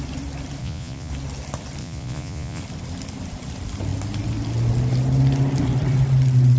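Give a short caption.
Food crackling and sizzling on a barbecue hotplate.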